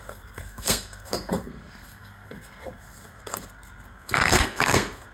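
Tarot cards being handled and shuffled: a few light taps and clicks, then two louder bursts of shuffling about half a second apart near the end.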